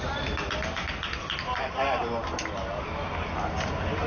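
Indistinct voices of players calling out across an outdoor football pitch, with a scatter of short sharp clicks in the first half.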